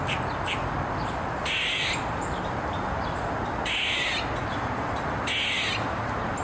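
Eastern gray squirrel barking: a few short, quick barks, then three longer hoarse calls about two seconds apart, then the short barks again near the end. This is the squirrel's alarm call.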